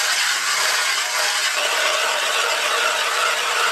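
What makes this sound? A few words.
ice auger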